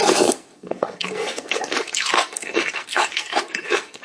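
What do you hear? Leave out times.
A person slurping spoonfuls of spicy ramen broth from a wooden spoon.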